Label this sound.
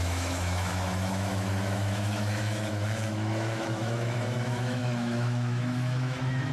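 race car engine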